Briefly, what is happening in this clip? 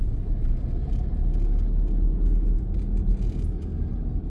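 Low, steady rumble of a car driving slowly through town: engine and road noise heard from inside the car.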